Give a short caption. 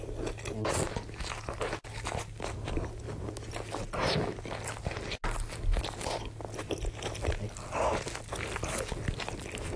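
Close-miked eating of fried fast food: repeated crunchy bites and chewing of crisp fried chicken and fries, with a low steady hum underneath.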